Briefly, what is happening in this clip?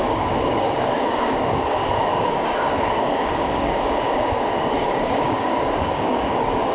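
SMRT C651 metro train heard from inside the carriage while running at a steady speed: a constant rush and rumble of wheels and motors that holds the same level and pitch throughout.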